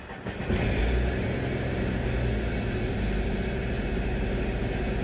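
Sea-Doo GTR 215 jet ski's supercharged three-cylinder Rotax engine starting about half a second in, then idling steadily.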